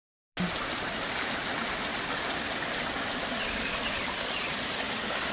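Shallow rocky creek running over and between stones: a steady rush of water. The sound drops out to dead silence for under a second at the start and again near the end.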